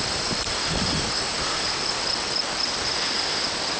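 Insects trilling steadily in the grass, a constant high chirring, with a small click about half a second in and a soft low bump about a second in.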